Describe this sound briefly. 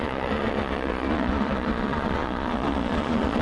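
Steam locomotive hauling coaches passing at speed: a long whistle.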